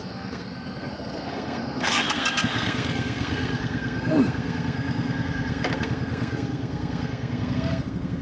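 Suzuki Boulevard C50T's V-twin engine starting about one and a half seconds in, then idling with an even low pulse.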